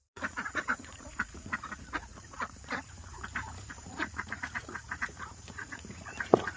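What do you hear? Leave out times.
Poultry calling.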